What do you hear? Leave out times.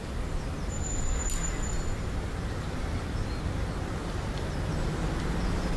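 Outdoor background ambience: a steady low rumble with no clear events.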